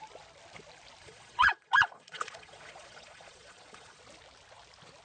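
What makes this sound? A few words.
dog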